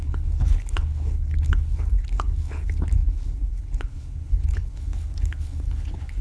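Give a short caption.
Long-haired cat grooming itself close to the microphone: a long run of quick licking and nibbling clicks at its fur, over a steady low rumble.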